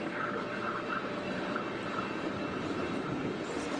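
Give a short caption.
BNSF diesel locomotive sounding its air horn in four blasts, the third short and the last the longest, in the long-long-short-long grade-crossing signal. The horn gives way to the steady rumble and clatter of loaded freight cars rolling past, with wind noise.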